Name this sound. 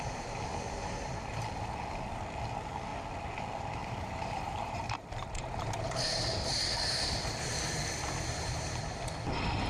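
bicycle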